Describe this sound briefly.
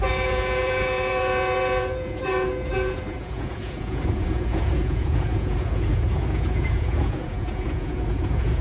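GEU-20 (GE U20C) diesel-electric locomotive running along the line, heard from inside its cab as a steady low rumble of engine and wheels on track.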